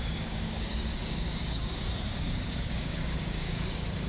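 Motorcycle engines running in traffic on a flooded street, with a steady rushing noise of water and traffic around them.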